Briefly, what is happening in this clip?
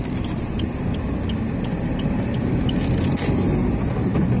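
A car driving along a street: a steady low rumble of engine and tyres.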